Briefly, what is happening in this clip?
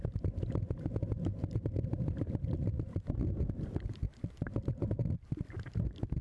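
Muffled underwater rumble with dense, irregular crackling, heard through a point-and-shoot camera sealed in a soft plastic underwater bag while snorkeling over a reef.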